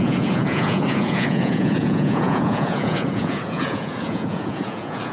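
Electric ducted fan of a Sebart Avanti S model jet, a 90 mm WeMoTec Midi Evo fan driven by a HET 700-68 motor, running at full speed in a flypast. The sound eases a little about three and a half seconds in as the jet draws away.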